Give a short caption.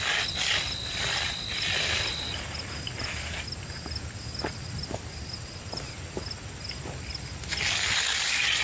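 Magnesium hand float swishing across the wet concrete slab in repeated strokes, smoothing the fresh surface before it is broomed.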